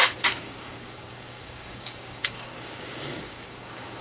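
Small sharp clicks from a hair clip being worked while hair is sectioned up: two quick loud clicks right at the start, then two fainter ones about two seconds in.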